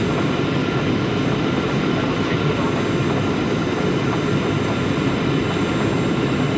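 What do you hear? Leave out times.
Steady cabin noise of a jet airliner on its landing approach: engine and airflow noise heard from inside the cabin, a dense even rumble with a faint steady whine above it.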